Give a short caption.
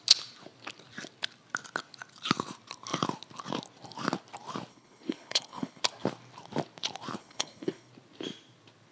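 Close-miked mouth sounds of crunching and chewing.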